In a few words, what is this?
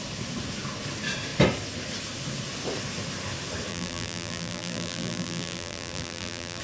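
hiss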